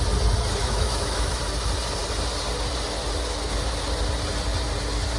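Pet blow dryer running: a steady rush of air over an even motor hum.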